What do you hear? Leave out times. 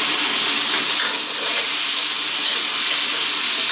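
Meat and chopped chilli sizzling in a hot oiled wok while a metal ladle stir-fries them.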